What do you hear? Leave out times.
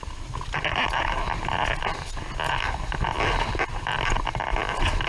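Footsteps crunching and scraping over loose, rounded moraine stones and gravel, with heavy, rhythmic breathing from the walker climbing uphill.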